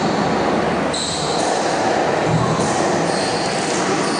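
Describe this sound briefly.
Squash rally on a glass-walled court: repeated sharp knocks of the ball off rackets and walls, and short high squeaks of shoes on the wooden floor, over steady background noise of the hall.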